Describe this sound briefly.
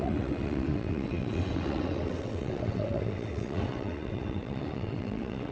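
Freight train of double-stack intermodal well cars rolling past: a steady rumble of steel wheels on rail.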